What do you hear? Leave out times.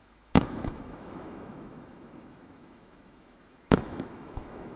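Aerial firework shells bursting.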